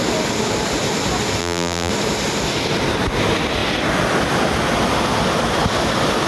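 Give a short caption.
Waterfall pouring onto rocks and into a pool: a steady, loud rush of falling water.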